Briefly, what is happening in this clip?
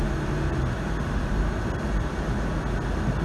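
Car driving at road speed: steady tyre and road noise, with a low engine hum that swells and fades several times.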